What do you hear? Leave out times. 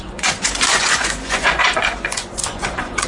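Tarot cards being shuffled and handled: quick runs of clicking and flicking.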